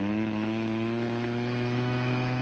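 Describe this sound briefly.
RC model aircraft engine running at a steady speed.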